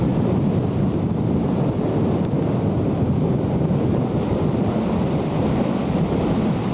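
Ocean surf with wind buffeting the camcorder microphone: a steady rushing noise.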